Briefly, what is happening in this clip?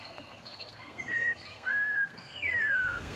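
Several forest birds calling: short chirps and clear whistles that slide down in pitch.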